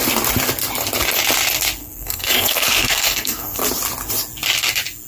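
Wrapping on a small gift box being crinkled and rustled by hand as the box is unwrapped: irregular crackling, pausing briefly about two seconds in and again near the end.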